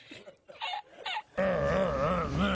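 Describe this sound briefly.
A man's high, wheezing laughter in breaking bursts from the inserted 'El Risitas' laughing-man meme clip.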